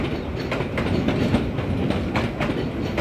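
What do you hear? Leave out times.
Old intercity passenger train coaches rolling past close by, their wheels clattering over rail joints in an irregular run of clicks over a steady rumble.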